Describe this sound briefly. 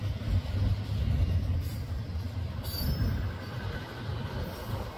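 Double-stack intermodal train's loaded well cars rolling past, steel wheels rumbling steadily on the rails with clicks over the joints.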